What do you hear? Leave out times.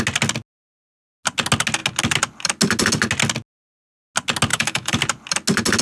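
Computer keyboard typing.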